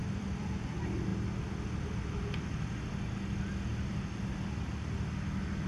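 Steady low rumble with a hiss over it, unchanging throughout.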